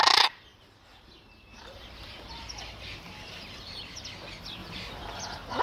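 Blue-and-yellow macaw giving two short, harsh squawks, one at the start and one near the end, with faint chirping in between.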